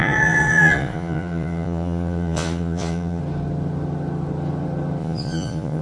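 A rooster crowing, one long call that ends about half a second in, over a steady low hum. Two sharp clicks follow close together about two and a half seconds in.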